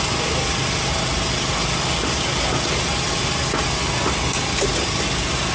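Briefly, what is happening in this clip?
A steady low rumble runs under a few sharp metallic clinks of a perforated noodle basket and ladle knocking against a steel boiling pot.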